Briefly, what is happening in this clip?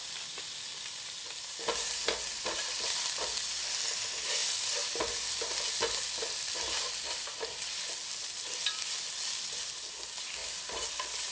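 Pork riblets, garlic and shallots sizzling in hot oil in a non-stick pot.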